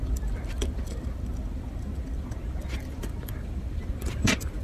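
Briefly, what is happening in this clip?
Small metal tools on an LED circuit board: metal tweezers and a soldering iron giving a few sparse light clicks and taps while a replacement SMD LED is held and soldered in place.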